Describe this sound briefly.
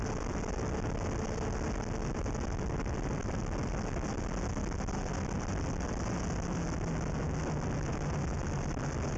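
Legend race car's Yamaha motorcycle engine running hard, heard loud from a bonnet-mounted onboard camera with heavy wind rush over the microphone.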